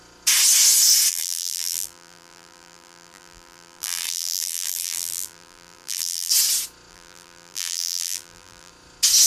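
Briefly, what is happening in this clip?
Spray nozzle hissing in short bursts at spark plugs being cleaned.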